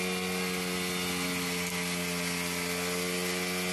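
Motorcycle engine held at high, steady revs, its pitch dropping at the very end as the throttle is let off.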